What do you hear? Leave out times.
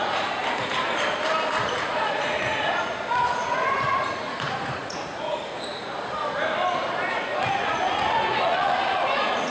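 A basketball being dribbled on a hardwood gym floor, irregular sharp bounces, under a steady chatter of voices from the crowd and players.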